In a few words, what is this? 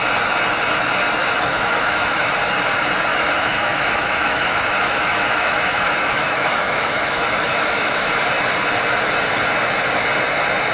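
heat gun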